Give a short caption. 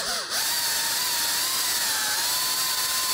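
FPV quadcopter's brushless motors and propellers whining loudly, picked up close by its onboard camera, the pitch wavering with the throttle.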